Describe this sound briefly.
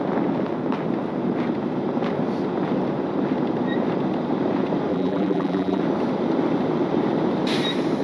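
Heavy wrecker's engine and hydraulic winch running steadily while the winch cable pulls on a snow-buried pickup.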